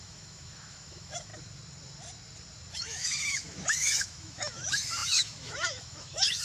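Macaques screeching: a run of high squealing calls that bend up and down in pitch, starting about three seconds in and coming roughly every half second to second.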